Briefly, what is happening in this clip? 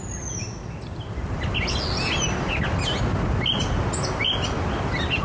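Small birds calling and singing in a marsh.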